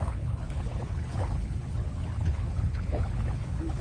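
Wind buffeting the microphone: a low, uneven rumble with no clear tone.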